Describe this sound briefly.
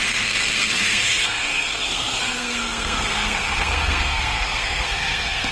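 Angle grinder cutting through a rusty steel exhaust pipe, the disc running in long stretches. Between the cuts, metal pieces clank and knock as they are handled.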